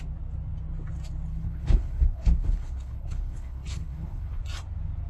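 Handling and movement noises of a person putting up a sticker: a few dull thumps about one and a half seconds in and scattered light clicks and crackles, over a steady low hum.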